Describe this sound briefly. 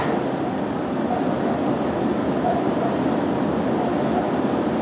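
Steady blower noise of a laminar flow cabinet running.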